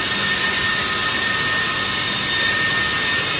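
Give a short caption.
Automatic plastic vacuum forming machine running: a steady hiss with a constant high whine and a faint low hum, unchanging throughout.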